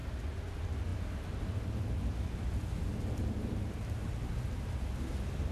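Thunderstorm: a low, continuous rumble of thunder under a steady hiss.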